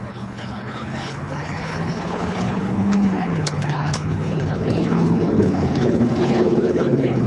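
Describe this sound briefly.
A motor vehicle engine running and growing louder.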